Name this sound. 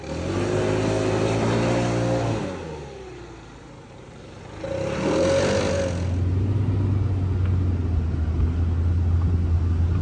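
lawn mower engine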